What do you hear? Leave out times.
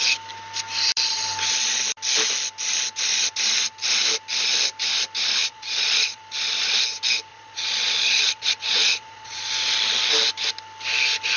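Turning tool cutting wood spinning on a lathe, a scratchy scraping in many short strokes with brief breaks as the tool comes off the wood. A steady thin whine from the lathe runs under it.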